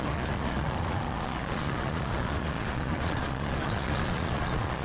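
Thunderstorm ambience: a steady hiss of rain over a low rumble, with scattered faint crackles.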